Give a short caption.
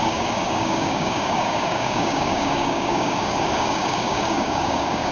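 Steady rushing noise of a passing paddle steamer and the water churned up by its paddle wheels.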